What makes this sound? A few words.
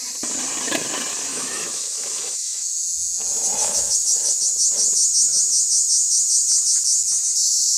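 cicada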